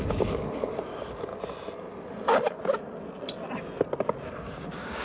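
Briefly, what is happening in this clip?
Skateboard wheels rolling and scraping on smooth concrete during flatground tricks.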